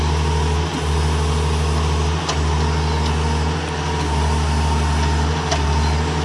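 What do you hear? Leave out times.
Engine of a 2005 Princeton PB50 truck-mounted forklift running as the machine moves about.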